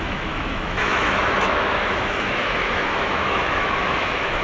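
Airbus A350-900's Rolls-Royce Trent XWB jet engines running at low power, a steady jet rush that turns abruptly louder about half a second in.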